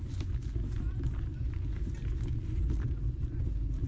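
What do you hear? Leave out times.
Low wind rumble on the microphone, with scattered crunching footsteps on a dirt and leaf-litter trail.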